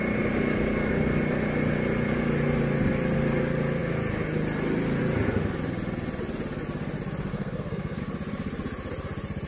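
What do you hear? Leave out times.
Small motorbike engine running as it rides along a lane, its pitch dropping and climbing again several times as it slows and picks up speed.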